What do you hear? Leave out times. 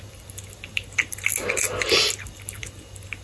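A cat eating dry kibble from a hand.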